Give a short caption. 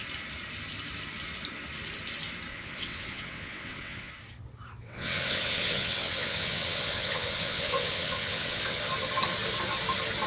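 Bathroom faucet running a thin stream of water into a porcelain sink, spattering over a baby's hands, with faint small ticks.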